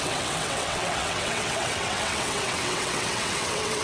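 Water rushing down a small rocky cascade in a rainforest stream: a steady, even hiss. A faint wavering tone runs under it in the second half.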